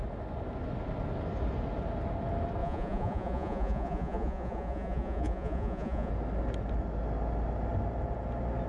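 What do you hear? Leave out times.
Car cabin road noise while driving: a steady low rumble of tyres, engine and wind.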